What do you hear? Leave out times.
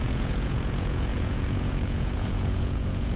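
Racing kart's small engine running steadily at speed, with wind rush on the kart-mounted camera.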